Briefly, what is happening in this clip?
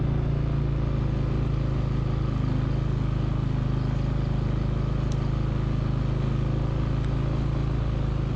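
A motor vehicle's engine running close by at low, even revs, a steady low hum.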